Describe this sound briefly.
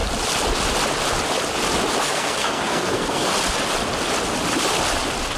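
Sea water rushing and splashing along the hull of a sailboat under way, with wind buffeting the microphone. The noise is steady and full.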